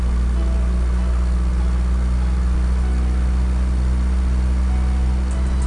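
Car engine idling steadily: a low, even hum that holds at one level.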